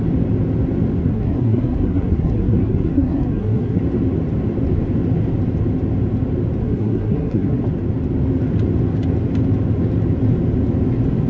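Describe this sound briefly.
Steady engine and tyre noise of a car driving, heard from inside the cabin.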